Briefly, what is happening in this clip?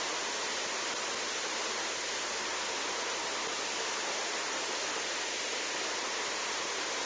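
Steady rush of wind over a camera mounted outside a Zenith STOL CH750 in flight, mixed with the plane's engine and propeller running at a constant setting.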